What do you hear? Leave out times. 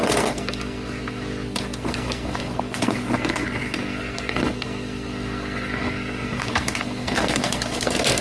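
Plastic bags crinkling in irregular spells as they are handled and lifted out of the tank, over a steady low mechanical hum.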